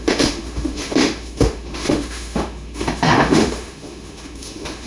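A series of sharp knocks and taps with a short stretch of rustling and scraping about three seconds in: a parcel being opened and its contents handled.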